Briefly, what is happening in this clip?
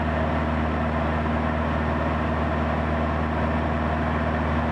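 Van's RV-7's piston engine and propeller droning steadily in cruise flight, heard inside the cockpit as an even, unchanging hum with a constant low throb.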